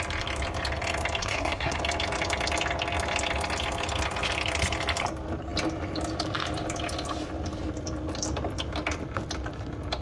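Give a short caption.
Engine oil trickling and dripping from beneath a riding mower's engine, with a few small clicks of handling.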